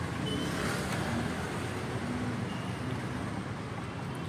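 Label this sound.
traffic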